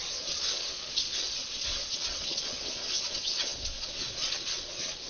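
Wooden spoon stirring a saucepan of melted butter, milk and freshly added sugar: a steady swishing and scraping against the pot as the mixture heats toward a boil.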